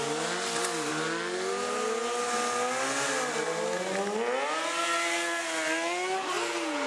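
Sport motorcycle engine held at high revs during a rear-tyre burnout, with the hiss of the spinning, smoking tyre. The revs climb about four and a half seconds in and drop away near the end.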